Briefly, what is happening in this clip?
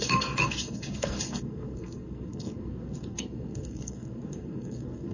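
Metal spoon scraping and clinking on a ceramic plate while scooping fried rice.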